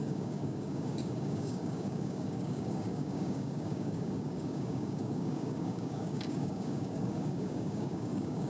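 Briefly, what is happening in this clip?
Steady low cabin rumble inside an Airbus A330 airliner as it taxis, with the engines at low taxi power and the ground roll going on; the level stays even, with no build-up of takeoff thrust.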